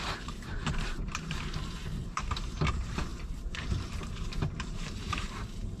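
Irregular light clicks and knocks of kitchen utensils as chocolate chips are worked into banana bread batter.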